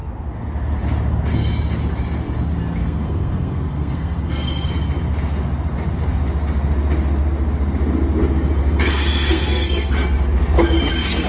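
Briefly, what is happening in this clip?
BNSF 6134, a diesel locomotive running on its own, moves past: a steady deep engine rumble, with its wheels squealing several times on the rails.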